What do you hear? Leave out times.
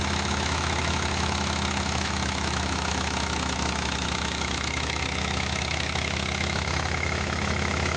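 Tractor engine running steadily under load, driving a multicrop thresher as it threshes maize: a constant low drone with a faint regular pulse, and an even noise of the threshing machinery above it.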